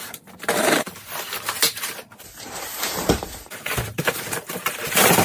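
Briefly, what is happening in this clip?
Cardboard shipping box being opened and unpacked by hand: tearing, scraping and rustling of cardboard in irregular bursts.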